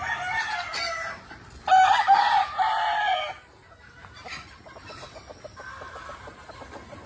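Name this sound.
rooster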